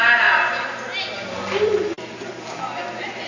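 Indistinct voices of people talking in a large, echoing indoor arena, with a momentary break in the sound about two seconds in.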